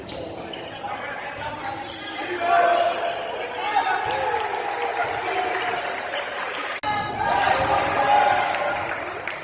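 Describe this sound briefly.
Live gym sound of a basketball game: a ball bouncing on the hardwood court among shouting players and spectators, echoing in the large hall.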